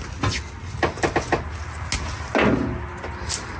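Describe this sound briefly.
Small clicks and taps of hands joining electric fan wires with connectors.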